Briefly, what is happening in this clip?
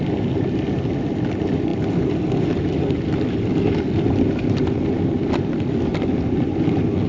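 Model railway wagons rolling along the track, heard from a camera riding on the train: a steady rumble with scattered sharp clicks as the wheels cross rail joints and pointwork.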